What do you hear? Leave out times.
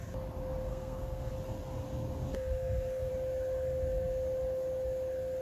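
Vacuum cleaner running, a steady mid-pitched hum over a low rumble.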